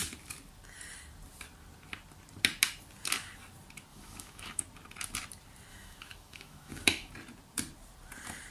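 Plastic pegs clicking as they are fitted into the holes of a Happy Jig plastic pegboard, with fingers and nails tapping on the board. The clicks are scattered and irregular, a second or so apart, the sharpest about three and seven seconds in.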